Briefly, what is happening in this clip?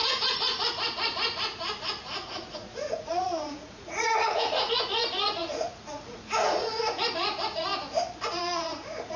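Baby laughing hard in long runs of quick, rhythmic belly-laugh pulses, several runs with short breaks between. The laughter is set off by his mother's sneezes.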